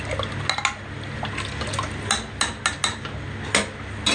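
Steel spoon stirring watery rice and lentils in an aluminium pressure cooker, sloshing and clinking sharply against the pot's sides several times at uneven intervals, with a short clatter near the end.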